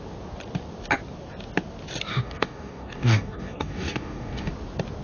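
Scattered light clicks and taps of a sheep's hooves shifting on a rock, with a short falling low sound a little after the middle.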